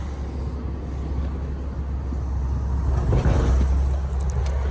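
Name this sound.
toy cars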